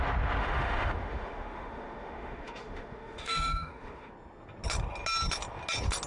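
Heavy military truck's diesel engine running, cut off abruptly a little over half a second in. Then a slide-hammer driver strikes a copper grounding rod: one ringing metal clank near the middle, then a quick run of about six ringing metal-on-metal strikes toward the end as the rod is pounded into the ground.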